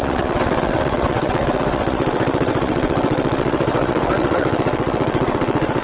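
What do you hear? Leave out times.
Built Predator 224 single-cylinder four-stroke engine on a small motorbike, running on an E50 ethanol mix through a 30 mm PWK carburettor, with wind on the microphone. It runs at low, steady revs for about half the time.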